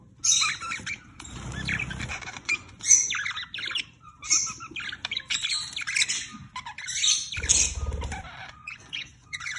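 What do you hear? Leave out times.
Budgerigars chattering in a long warble of quick chirps and harsh squawks, broken by short pauses: the mating call of a budgie pair mating.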